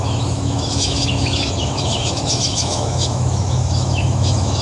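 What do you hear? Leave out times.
Long-tailed finches chirping: a dense, rapid chatter of high calls over a low rumble.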